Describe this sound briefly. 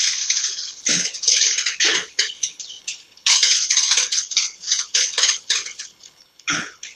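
Craft knife drawn along a ruler through corrugated cardboard, making repeated scratchy cutting strokes.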